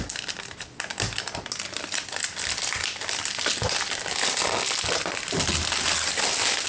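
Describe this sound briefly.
Cellophane shrink-wrap on a plastic CD jewel case crinkling and crackling as it is slit with an X-Acto knife and pulled loose.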